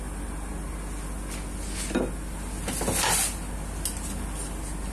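A spatula knocking against the side of a cooking pot of potatoes being stirred. There is a sharp knock about two seconds in and a louder clatter about a second later.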